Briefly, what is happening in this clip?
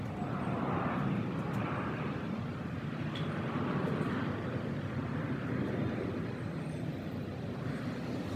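An airplane flying past outside: an engine drone whose pitch falls slowly and which gradually fades.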